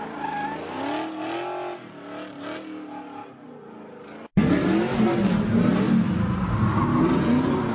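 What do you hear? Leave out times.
Pontiac Firebird's engine revving hard and bouncing off its rev limiter during a smoky drift burnout.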